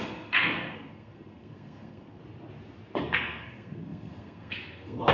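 Pool balls being struck on a pool table: the cue tip hitting the cue ball and sharp clacks of ball on ball, in two bursts about three seconds apart. Near the end comes a duller, heavier thud, the loudest knock of all.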